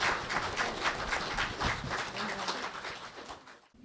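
Congregation applauding, a dense patter of hand claps that gradually thins and fades, then cuts off abruptly near the end.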